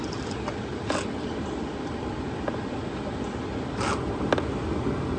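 Two brief scrapes, about half a second in and about three and a half seconds in, with a few faint clicks, over a low steady background rumble.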